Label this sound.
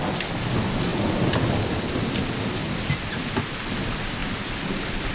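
thunderstorm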